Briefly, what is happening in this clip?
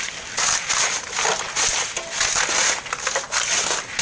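Shovels and hoes digging and scraping into gritty sand and gravel, a quick, irregular run of scrapes and crunches.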